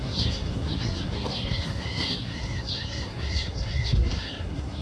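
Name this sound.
bird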